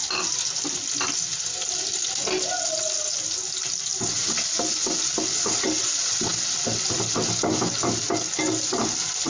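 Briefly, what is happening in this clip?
Sliced onions sizzling steadily in hot oil in a stainless steel pot, with a wooden spoon clicking and scraping against the pot as they are stirred.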